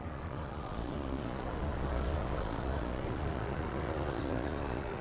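Street traffic noise: a steady low rumble of passing vehicles that swells about a second in and stays loud.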